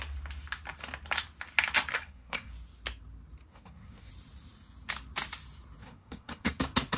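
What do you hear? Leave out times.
Kitchen mixing sounds: irregular clinks and scrapes in a bowl.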